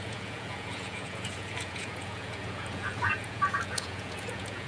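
A pot of soup simmering on a stove: a steady bubbling hiss over a low hum, with a few short chirping sounds about two and a half seconds in.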